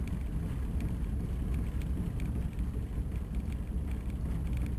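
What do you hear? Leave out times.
Car engine and tyre noise from inside the cabin while driving on a slushy road.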